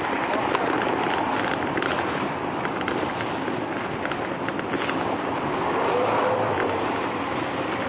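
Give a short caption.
Wind rushing and crackling over the microphone of a camera on a moving bicycle.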